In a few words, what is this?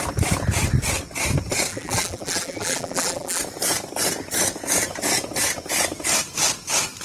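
gear mechanism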